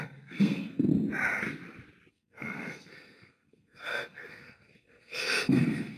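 A man gasping and breathing hard in short spells, with pitched vocal sounds, a quieter stretch in the middle and a louder gasp about five and a half seconds in.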